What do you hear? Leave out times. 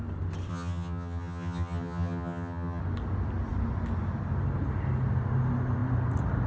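Nearby car traffic.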